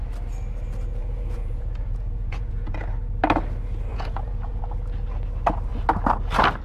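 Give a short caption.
Skateboards knocking and scraping against each other and the trailer as they are loaded onto a metal-mesh utility trailer.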